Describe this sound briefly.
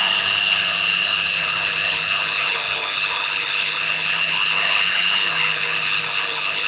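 Handheld rotary tool spinning a small polishing wheel against a diecast metal baseplate.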